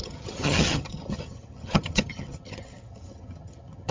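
Handling of a cardboard box and its packaging: a short rustle just under a second in, then a few light knocks and clicks.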